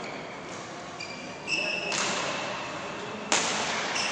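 Badminton rally in a large sports hall: racket strings striking the shuttlecock twice, sharply at about one and a half seconds in and again, louder, past three seconds in, each hit echoing in the hall. Short high squeaks of shoes on the court mat come in between, with voices in the background.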